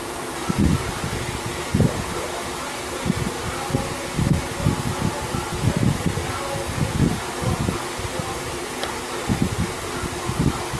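Hands working a crochet hook and acrylic-looking yarn close to the microphone: soft, irregular rustles and small bumps every half second or so, over a steady background hiss.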